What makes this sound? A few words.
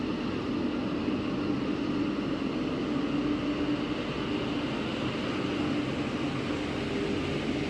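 train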